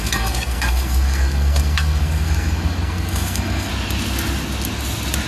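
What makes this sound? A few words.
cookware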